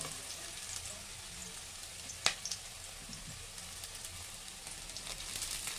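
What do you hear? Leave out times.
Chopped onion and garlic sizzling in hot oil in a non-stick kadhai, being lightly fried.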